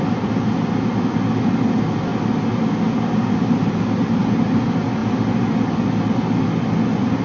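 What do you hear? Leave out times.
Car air conditioner/heater blower running steadily, a low, even rush of air through the vents.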